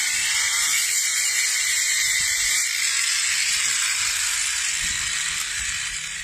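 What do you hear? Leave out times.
A small electric angle grinder runs steadily with a high whine while its disc cuts through a bone wedged in a dog's mouth.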